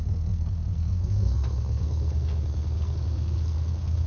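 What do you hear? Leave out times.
Classic Chevrolet C10 pickup truck engines idling with a fast, even low pulse.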